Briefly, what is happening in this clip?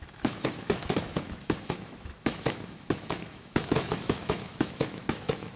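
Fireworks display: rapid strings of sharp cracks and pops.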